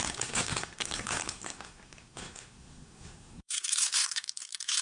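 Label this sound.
bag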